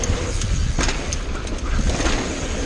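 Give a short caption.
Mountain bike riding fast down a dirt and gravel trail: tyres rolling over dirt, the bike rattling with sharp knocks over bumps and jumps, and wind rushing over the camera microphone as a deep rumble that swells and fades.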